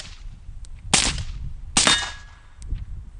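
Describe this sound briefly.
AR-15 with a Gemtech Integra upper firing Wolf Gold 55-grain 5.56 ammunition: a quick string of about five shots.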